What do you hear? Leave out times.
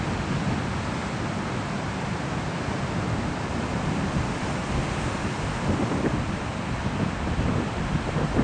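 Pacific surf breaking and washing up a sandy beach: a steady, continuous rush of noise.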